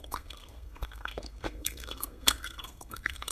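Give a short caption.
Spearmint chewing gum chewed close to the microphones, with a rapid, dense run of sharp snaps and cracks from the gum.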